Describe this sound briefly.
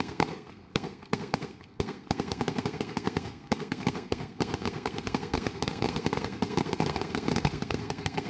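Fireworks display.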